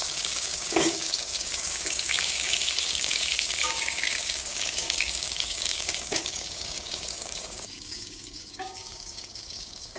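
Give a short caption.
Spice-coated slices shallow-frying in hot oil in a steel wok.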